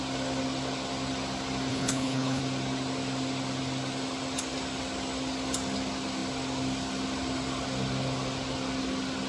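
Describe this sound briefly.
Cooling fans of a desktop jewelry laser welding machine running with a steady hum, with a few faint sharp ticks scattered through.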